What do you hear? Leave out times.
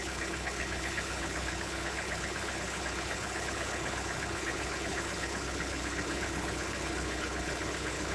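Lada Xray's 1.6-litre VAZ-21129 sixteen-valve four-cylinder engine idling with a steady, even knock, heard close up under the open bonnet; the owner does not know its cause or how dangerous it is.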